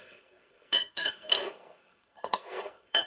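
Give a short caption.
Metal spoons scraping and clinking against a ceramic bowl as a pasta salad is tossed and stirred, in about ten short strokes at irregular spacing.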